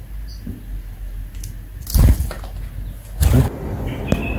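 A house sparrow's beak clicks on the table as it picks up a mealworm, followed by two short rustling bursts, the louder about two seconds in, a sharp click, and a faint high bird chirp near the end.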